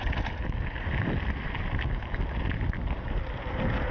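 Wind buffeting the microphone of a helmet-mounted camera as a mountain bike rolls fast down a gravel road, with tyre crunch and small rattles of the bike. A short wavering squeak about three and a half seconds in.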